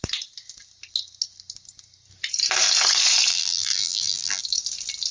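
Mustard seeds popping in hot coconut oil in an aluminium kadai. About two seconds in, a loud sizzle starts as curry leaves hit the oil, easing into crackling.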